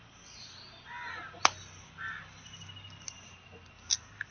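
A spoon tapping and cracking an eggshell over a steel bowl gives a few sharp clicks, the loudest about one and a half seconds in. A bird calls twice in the background.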